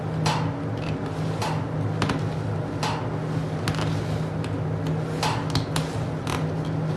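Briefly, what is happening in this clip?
Light, irregular clicks and ticks of thread being wound around and pulled taut against small nail heads on a string-art board, as the edge is wrapped and the strands pressed down. A steady low hum runs underneath.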